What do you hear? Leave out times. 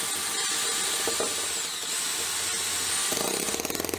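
Cordless drill spinning a MUSA F1 2.7cc single-cylinder four-stroke OHV model engine to start it, in three bursts with short pauses.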